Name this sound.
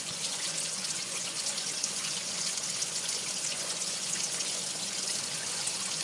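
water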